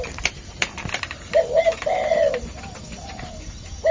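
Spotted dove cooing: a run of low, rounded coos starting about one and a half seconds in, with another coo near the end.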